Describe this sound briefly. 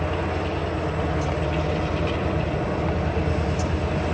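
Toy locomotive running around a plastic track.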